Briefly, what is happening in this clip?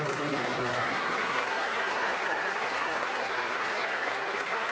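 Audience applause.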